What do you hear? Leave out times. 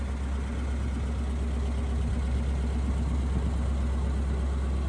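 1942 Ford truck's flathead V8 idling steadily with a deep, even drone.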